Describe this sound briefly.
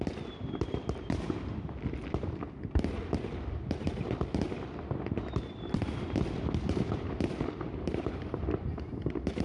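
Fireworks display.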